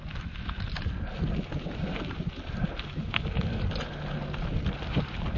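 Wind buffeting the microphone of a camera on a moving bicycle, a steady low rumble, with bicycle tyres crunching over a gravel track and many small clicks and rattles from loose stones and the bike.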